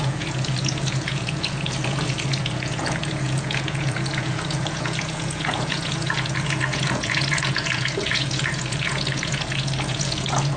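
Oil sizzling and crackling as peeled balot fry in a pan, with a steady low hum underneath.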